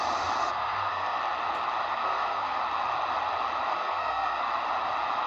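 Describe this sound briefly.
Steady static hiss from a Degen DE1103 shortwave receiver in AM mode, tuned through an empty stretch of the 3 MHz band with no station coming in. As an analog PLL radio it does not mute while tuning, so the band noise plays on unbroken.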